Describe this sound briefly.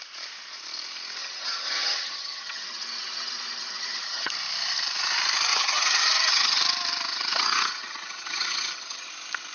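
Off-road motorcycle engines revving as dirt bikes race past on a dirt course.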